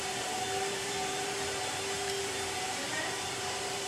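Steady store ambience: a constant rumbling noise with a faint held tone running through it.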